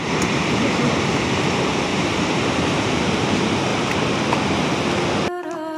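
Rushing water of a fast mountain river, a steady even noise that starts suddenly just after the beginning and cuts off abruptly about a second before the end.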